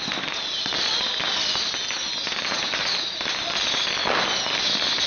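A mass of babypijlen (tiny Dutch bottle rockets) firing off together: a dense, steady high whistling hiss of many launches at once, peppered with small cracks, with one louder bang about four seconds in.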